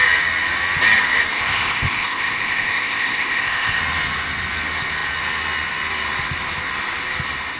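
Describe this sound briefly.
Off-road motorcycle engine revving up and easing off as the bike rides a dirt trail, its pitch rising and falling with the throttle.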